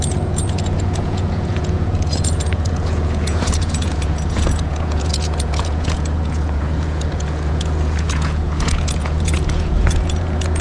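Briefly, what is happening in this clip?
Metal climbing hardware on a tree climber's harness and rope system, such as carabiners and rings, lightly clinking and jingling in scattered clicks as he moves. A faint steady low hum runs underneath.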